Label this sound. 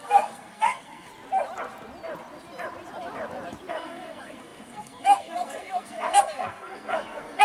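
dog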